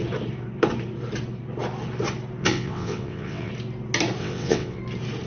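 A spoon stirring spaghetti and tomato sauce in a pot, knocking against the side of the pot about six times at uneven intervals.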